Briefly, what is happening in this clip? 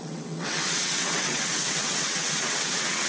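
Oxy-fuel cutting torch hissing steadily on a steel part.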